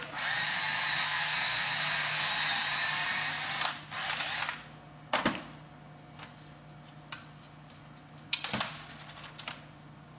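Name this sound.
drill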